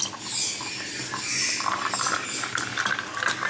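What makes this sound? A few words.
pouring milk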